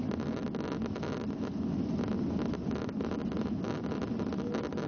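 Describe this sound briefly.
Cabin noise of an Airbus A330-300 at takeoff thrust: a steady, loud engine rumble with rushing air through the takeoff roll, liftoff and initial climb.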